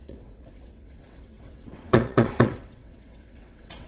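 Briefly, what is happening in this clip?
Wooden spatula knocking against a metal cooking pot: a few light knocks while stirring.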